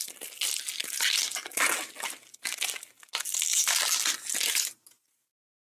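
Foil wrapper of a baseball trading-card pack being torn open and crinkled by hand. It crackles in several stretches with short breaks and stops about four and a half seconds in.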